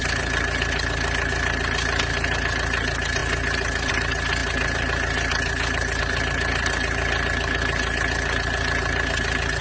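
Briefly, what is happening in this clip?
Peugeot 505 GLD's diesel engine idling steadily, with a steady high-pitched whine running through it.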